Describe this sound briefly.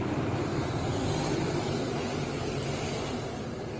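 A pack of dirt late model race cars running hard around a dirt oval, the V8 engines' drone swelling as the field comes by and easing as it goes down the far side, several times over.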